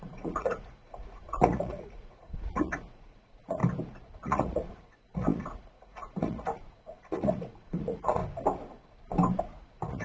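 Small waves lapping against the hull of a small open fishing boat, irregular hollow slaps about once a second.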